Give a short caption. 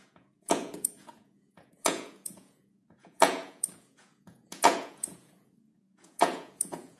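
Spot welds fired through the electrodes of a ZBU-4.2 hand-held electrode holder pressed onto thin metal strip, each press tripping the holder's built-in microswitch in place of a foot pedal.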